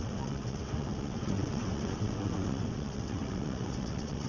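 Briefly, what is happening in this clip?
Steady running noise inside a diesel locomotive's cab at speed: the engine and the wheels running on the rails.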